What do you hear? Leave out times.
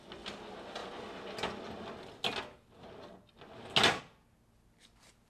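A thin sheet being handled and slid through a laser cutter's pass-through slot and over a roller support stand.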